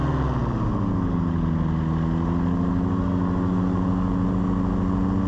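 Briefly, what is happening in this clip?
Small propeller aircraft engine running steadily in flight.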